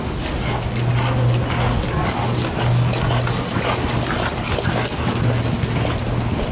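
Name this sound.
horse hooves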